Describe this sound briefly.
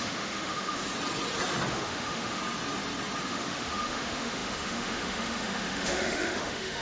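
Automatic plastic vacuum forming machine running.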